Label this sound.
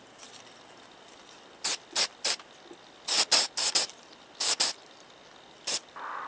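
spray can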